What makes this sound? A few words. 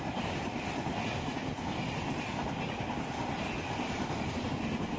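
train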